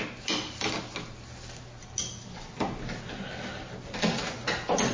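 Scattered light clicks and clinks of pliers and a hooked trim-removal tool against a rubber transmission cooler hose and its metal fitting as the hose is twisted loose from its barbed fitting. The clicks come more often near the end.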